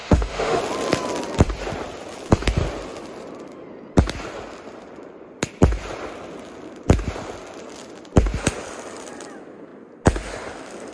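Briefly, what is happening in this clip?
Fireworks going off: a string of sharp bangs and booms at irregular spacing.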